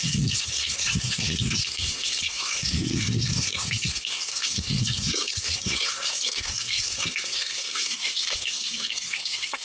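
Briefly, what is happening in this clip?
Fish pieces sizzling and crackling as they fry in hot oil in a metal kadai, a dense run of fine spitting ticks. Irregular dull low thuds sound through the first two-thirds.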